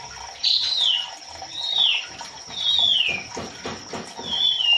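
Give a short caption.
Female white-rumped shama (murai batu) calling: a busy run of short chirps, whistled up-and-down slurs and harsher squawky notes, the call used to bring a male into breeding condition.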